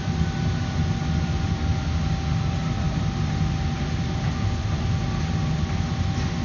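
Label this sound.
machinery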